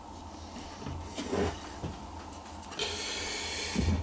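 Hardwood bongossi strips being handled and slid against each other. A short scuff comes about one and a half seconds in. About three seconds in, a sudden scraping hiss lasts about a second as a strip slides into place easily.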